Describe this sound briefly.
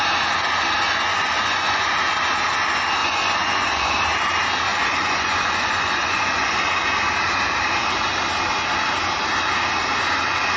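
Electric heat gun running steadily.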